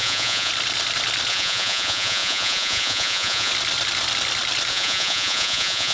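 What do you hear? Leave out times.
Teletype ASR 33 printing received text at 110 baud: a steady, rapid mechanical clatter of the print mechanism, with a low hum underneath. Its receive section is now working, with the carriage return completing properly.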